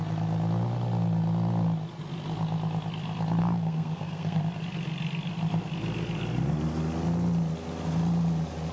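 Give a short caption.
Six-wheel dump truck's engine running and revving.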